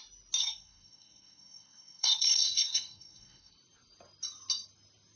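Light, ringing clinks of kitchenware being handled: a few at the start, a quick run of them around the middle, and two more near the end.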